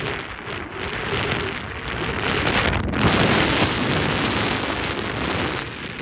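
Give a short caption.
Wind buffeting the microphone on an exposed shore.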